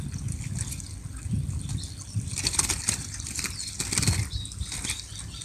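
A brambling held in the palm stirring, with a few brief wing flutters and rustles about halfway through and near the end, over a steady low rumble.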